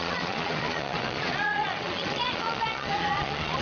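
Indistinct voices talking briefly over a steady rushing background noise.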